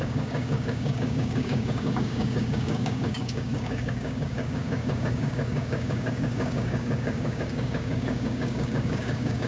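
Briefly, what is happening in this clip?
Top-load washing machine agitating a full tub of water: a steady motor hum with the water churning.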